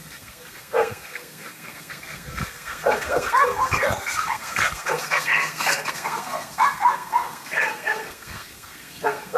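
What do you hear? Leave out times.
Boxer puppies whining, yipping and barking in play: a wavering high whine.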